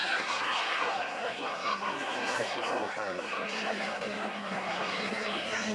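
Many voices of spectators along the race course talking and calling out at once, an unbroken babble with no single voice standing out.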